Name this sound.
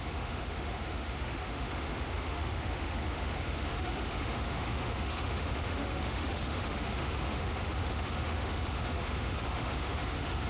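truck engine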